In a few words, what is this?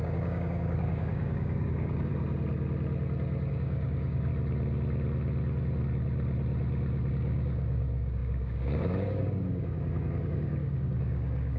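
car engine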